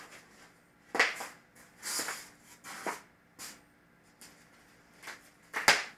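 Foam packaging being handled: pieces of styrofoam rubbing and scraping and packed parts rustling as they are lifted out, in a string of short irregular bursts, the loudest a sharp knock about six seconds in.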